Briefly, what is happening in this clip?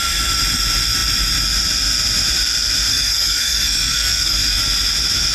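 Zip line trolley pulleys whirring along the steel cable: a steady whine and hiss that grows louder, with a single tone rising in pitch as the rider gathers speed. Wind rumbles on the helmet camera's microphone.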